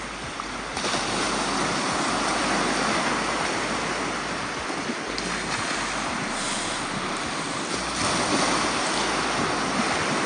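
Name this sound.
ocean waves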